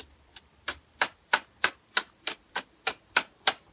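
A tarot deck being overhand shuffled by hand: sharp card clicks, a few scattered at first, then a steady even run of about three a second from about a second in.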